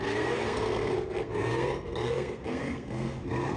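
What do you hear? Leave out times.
Lowered Chevrolet Silverado pickup drifting and doing burnouts: its engine revs hard, the pitch rising and falling again and again, over the rush of spinning, smoking tyres on asphalt.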